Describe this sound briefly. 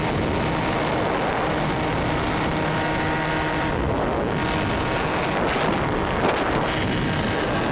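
Small 50cc two-stroke motorbike engine running under way at mostly steady high revs, with heavy wind noise buffeting the microphone.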